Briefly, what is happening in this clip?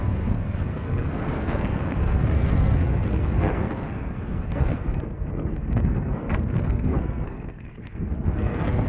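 Wind rushing over a helmet-mounted camera's microphone at skiing speed, mixed with skis hissing and scraping over hard-packed snow.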